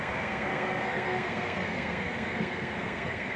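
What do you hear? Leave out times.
South Western Railway Class 444 Desiro electric multiple unit running along the platform.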